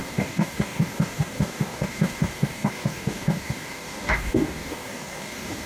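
Fingertips tapping rapidly on the under-arm point of the ribs through a sweatshirt during EFT tapping, a quick steady rhythm of soft knocks, about five a second. The tapping stops after about three and a half seconds, and a single louder thump comes a little past four seconds as the hands move.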